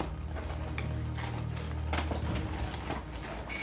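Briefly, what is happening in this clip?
Spoons clinking and scraping in cereal bowls with quick, irregular clicks, as two people shovel down cereal in an eating race.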